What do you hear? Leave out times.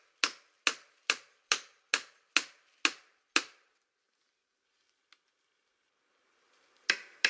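Hammering on a log hut's wooden roof poles.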